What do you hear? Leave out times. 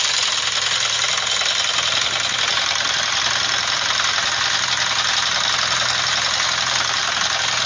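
The 1979 Kubota L345 tractor's V1501 four-cylinder diesel engine running steadily as the tractor drives along.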